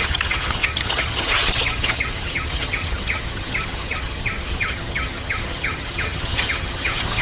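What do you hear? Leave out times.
Tropical forest ambience: a regular train of short high chirps over a steady insect-like hiss. Now and then comes a burst of rustling in dry leaf litter as southern pig-tailed macaques move about near the ground.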